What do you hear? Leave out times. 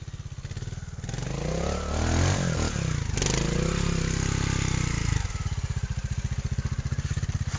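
Trials motorcycle engines running at low revs, with two hard throttle openings.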